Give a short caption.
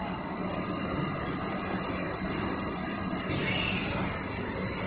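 Machinery of a fried-snack frying line running steadily.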